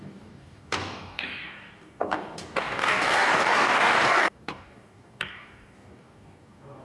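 Sharp clicks of snooker balls striking, then a burst of audience applause that cuts off suddenly, followed by a few more single ball clicks.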